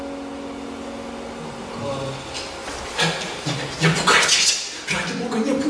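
The last piano chord dies away, then comes a brief scuffle: clothing rustling and sharp breaths, with low muffled vocal sounds, as a man seizes a seated woman and clamps his hand over her mouth.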